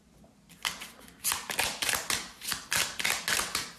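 A deck of tarot cards being shuffled by hand. After a quiet first second it gives a quick run of card slaps and flicks, about four a second.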